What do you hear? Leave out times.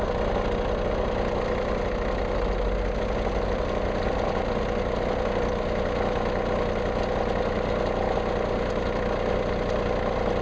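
Common-rail diesel engine idling steadily during an injector leak-off test, with fuel from the injector return ports running into measuring bottles.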